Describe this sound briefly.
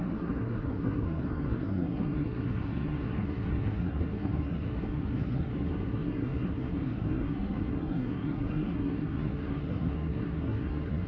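Boeing 737 jet engines at climb power after takeoff, heard inside the passenger cabin: a steady, loud rumble with a low hum and several steady whining tones over it.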